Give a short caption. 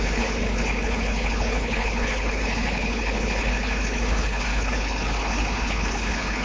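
50 kVA diesel generator engine, fitted with a large silencer, running steadily just after being started.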